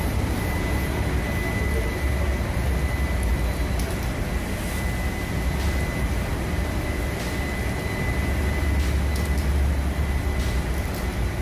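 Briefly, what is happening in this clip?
Steady, loud ship engine-room machinery noise: a deep continuous drone with a thin high whine held throughout.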